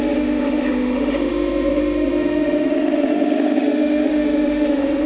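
Rancilio Silvia V3 espresso machine's vibratory pump running with a steady hum, pushing hot water through the group head and empty portafilter into a glass: a blank shot that warms up the group head, portafilter and cup.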